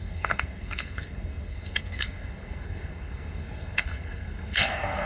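A butane jet torch lighter clicks on with its piezo igniter about four and a half seconds in, a single sharp click, and its jet flame then burns with a steady hiss. Before that, a few faint clicks and rustles of the lighter and cord being handled.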